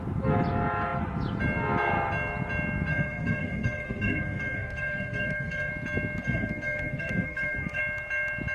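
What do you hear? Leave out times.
A few short horn blasts from the approaching CN Brandt diesel hi-rail truck.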